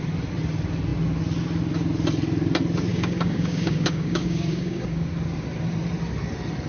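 A motor vehicle's engine running close by as a steady low hum, growing louder in the middle for a few seconds. Several sharp clinks of a steel spoon against steel food trays sound over it.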